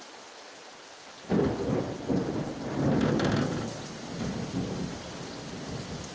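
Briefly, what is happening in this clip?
Steady rain hiss.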